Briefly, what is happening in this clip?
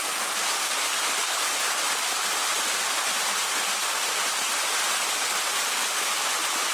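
Stream water flowing with a steady, even rush that does not change.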